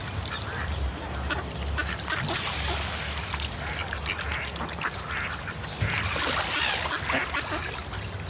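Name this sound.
duck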